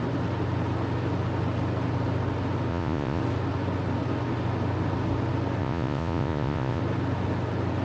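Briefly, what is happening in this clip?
Electric fan running steadily: an even whoosh of air over a constant low hum.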